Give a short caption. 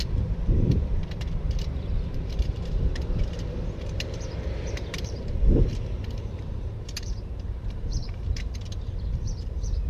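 Light clicks and metallic clinks of a camp chair's shock-corded aluminium frame poles being pulled apart and folded by hand, over a steady low rumble.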